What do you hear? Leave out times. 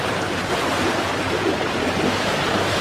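Seawater rushing and splashing along the hull of a sailing catamaran under way, with wind buffeting the microphone.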